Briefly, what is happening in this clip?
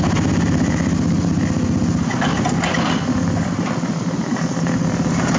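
Sumitomo SH210 hydraulic excavator's diesel engine running steadily while it digs and levels soil, with scattered short knocks from the work.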